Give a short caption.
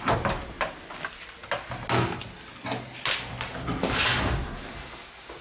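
Door being handled and opened: a string of knocks, clicks and rattles.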